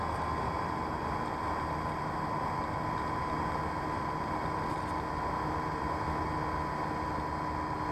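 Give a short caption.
Onboard sound of a radio-controlled P-51D Mustang model in flight: a steady motor-and-propeller whine over a rush of air, its pitch holding nearly constant with small shifts a few times.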